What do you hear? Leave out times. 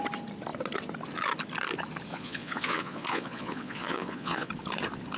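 A Doberman eating raw food.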